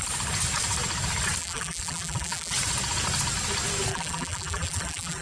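Steady low rumbling background noise with a few faint, sharp ticks.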